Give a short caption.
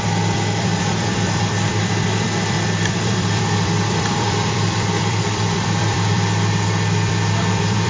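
Helicopter engine and rotor noise heard from inside the cabin: a steady low drone with a few faint steady higher tones, unchanging throughout.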